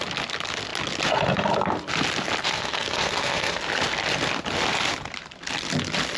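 Plastic zip-top bag of powder crinkling as it is picked up and handled, loudest from about half a second in.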